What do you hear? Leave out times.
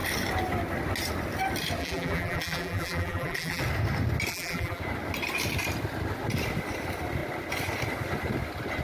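Footsteps crunching on gravel and grass, irregular crunches over a low rumble.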